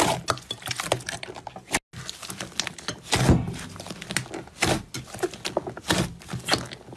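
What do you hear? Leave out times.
Hands squeezing and kneading large lumps of slime: squelching with frequent sharp pops and crackles as trapped air bursts out.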